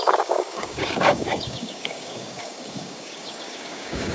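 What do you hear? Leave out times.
A knife cutting into a whole raw chicken on a wooden board.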